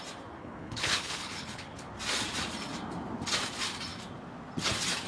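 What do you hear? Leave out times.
Garden trampoline being bounced on.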